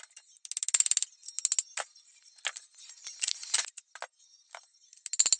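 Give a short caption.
Metal-on-metal clicking and rattling from the steel ball-ended handle parts of a 1938 Reed vise being worked against its cast-iron body. It comes in repeated bursts of rapid clicks, with short pauses between them.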